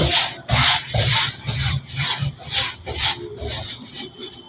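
Hands rolling and shaping bread dough on a metal worktable: rhythmic rubbing strokes, about two a second, with a soft thump at each pass, growing fainter near the end.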